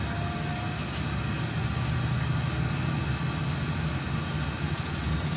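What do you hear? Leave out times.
Interior running noise of a Solaris Trolino 12 trolleybus on the move: a steady low rumble.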